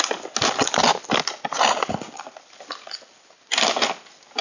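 Close handling noise while cream is spooned into a small bottle: scattered clicks, light knocks and crackling over the first couple of seconds, then a pause and a short rustle near the end.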